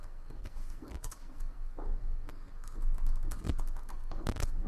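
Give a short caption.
Computer keyboard typing: irregular keystrokes.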